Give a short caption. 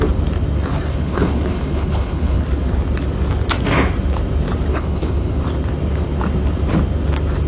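Chewing and small crunches from eating fried tilapia and lettuce by hand, with scattered light clicks of fingers picking at the fish.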